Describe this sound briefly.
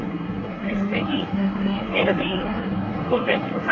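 Short snatches of a woman's voice with sliding pitch, over a steady low hum.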